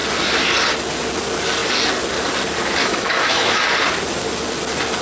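Wrapping paper rustling and tearing in about four short crinkly bursts as a present is unwrapped, over a steady background hiss.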